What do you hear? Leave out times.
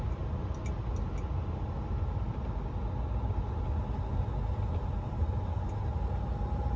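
Steady low engine and road noise from inside the cab of a Volvo semi truck cruising at highway speed.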